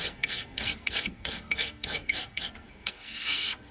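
A steel blade scraping shavings off a Coleman magnesium fire-starter bar: quick, short rasping strokes at about four a second, with one longer stroke about three seconds in.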